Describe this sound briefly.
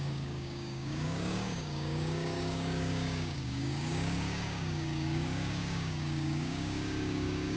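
Formula Offroad buggy's engine at full throttle on a hill climb.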